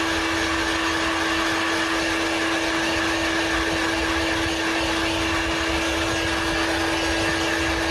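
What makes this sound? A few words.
heat gun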